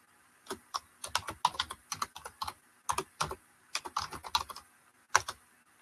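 Computer keyboard typing: quick runs of keystrokes in several short bursts with brief pauses between them.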